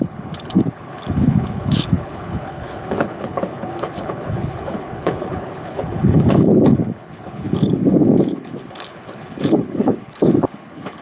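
Irregular metallic clicks, clinks and clunks of seat belt anchor hardware being handled and a ratchet wrench turning the belt's lower anchor bolt, with louder knocks about six and ten seconds in.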